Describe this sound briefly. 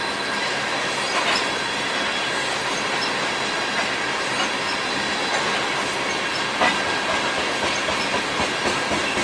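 Freight train of tank cars rolling past with a steady rattle of wheels on rail and a thin, steady high squeal from the wheels.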